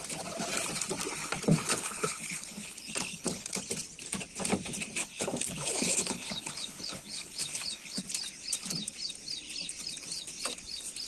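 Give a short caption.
Scattered knocks and taps on a wooden rowboat as a hook longline is hauled in and a caught fish is landed and handled on the boards.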